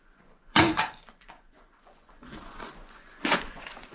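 Footsteps scuffing and crunching on loose rock and gravel while climbing through a narrow rock passage, with a sharp scrape or knock about a second in and another louder scuff near the end.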